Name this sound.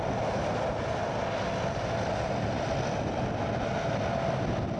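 aircraft engine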